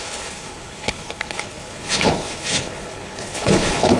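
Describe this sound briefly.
A scatter of short knocks, scuffs and thumps from a Rhodesian Ridgeback puppy moving about on and off a floor cushion bed.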